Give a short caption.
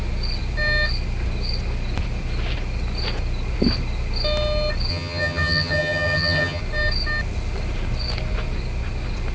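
Metal detector beeping in short, repeated tones in patches as it is swept over the ground, the signal of a buried metal target. Under it runs a steady low hum and hiss.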